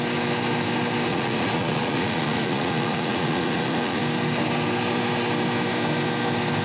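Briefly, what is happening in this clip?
A powder-coating booth's extraction fan running: a steady motor hum with several held tones under an airy rush.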